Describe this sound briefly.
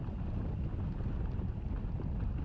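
Steady wind buffeting the microphone of a camera on a moving gravel bike, over the rumble and crunch of tyres rolling on a loose gravel track.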